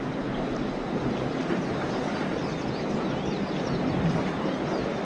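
Steady outdoor harbour ambience: a low, even rumble of wind and distant motor noise, with faint short high chirps scattered through it.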